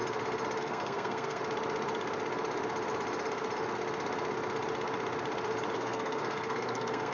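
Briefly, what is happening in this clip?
Film projector running: a steady mechanical whir and fast, even clatter over a constant hum.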